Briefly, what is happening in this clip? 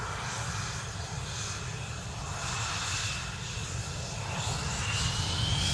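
Boeing E-6B Mercury's four CFM56 turbofan engines running as the jet rolls slowly along the runway, a high whine wavering in pitch over a low rumble.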